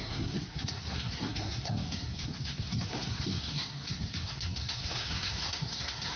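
Small children's rubber rain boots splashing and sloshing through ankle-deep water on a flooded sidewalk, many small splashes in quick succession, over an uneven low rumble.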